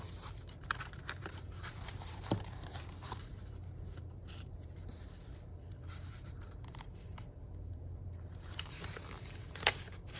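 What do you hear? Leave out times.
Needle and thread being worked through a signature of thick book pages along the journal's crease: light scraping and rustling of paper, with three sharp taps.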